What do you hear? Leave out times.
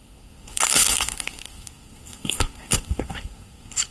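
A dried clay cake slice being broken up by hand: two sharp cracks.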